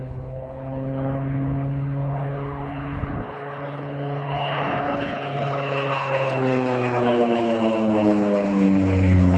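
North American OV-10B Bronco's twin Garrett T76 turboprop engines and propellers in flight, a steady drone that drops in pitch from about halfway through and grows louder toward the end.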